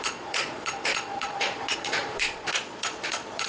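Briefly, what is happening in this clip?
Hand hammer striking a red-hot homi (Korean hoe) blade on a steel anvil: repeated sharp metallic blows with ringing.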